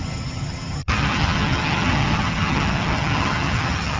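Steady outdoor background hum and hiss with no distinct event, cutting out abruptly for an instant about a second in and resuming slightly louder.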